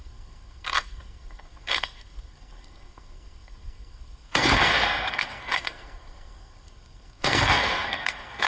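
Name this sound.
rifle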